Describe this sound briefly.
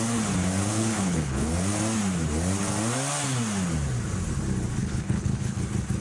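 Motorcycle engine idling with its exhaust piped into a flexible aluminium duct hose used as a makeshift external silencer.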